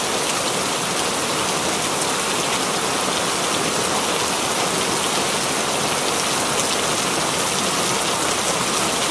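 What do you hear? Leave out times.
Steady rain on a moving truck's cab and windshield, an even hiss with no letup.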